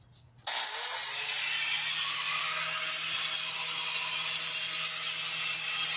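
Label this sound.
angle grinder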